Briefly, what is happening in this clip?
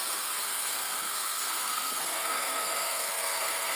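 Steady hiss of a blast cabinet gun spraying compressed air and abrasive media onto a brass gas fitting and regulator to clean them.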